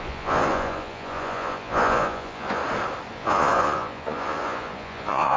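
A person panting hard close to a helmet microphone, a loud breath about every second and a half with softer ones between. The rider is out of breath after pushing the out-of-fuel motorcycle to the pump.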